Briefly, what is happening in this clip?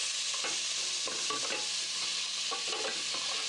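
Diced carrots and green beans sizzling in hot oil in an aluminium pot, with a spoon stirring and scraping through them in short repeated strokes.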